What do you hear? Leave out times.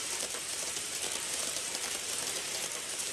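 N-gauge model electric train running on the track, its motor and gears whirring with the wheels clattering on the rails.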